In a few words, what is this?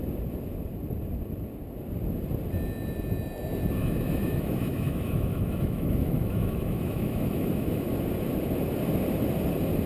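wind noise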